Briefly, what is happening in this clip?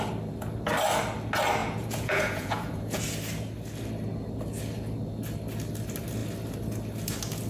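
Kitchen knife chopping tomato, cucumber and bell peppers into small pieces.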